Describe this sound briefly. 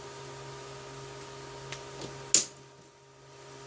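A handful of short clicks and knocks from the parts of an Amphenol RJ21 wire insertion tool being handled and opened.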